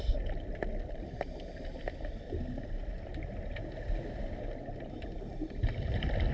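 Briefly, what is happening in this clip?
Scuba divers breathing underwater.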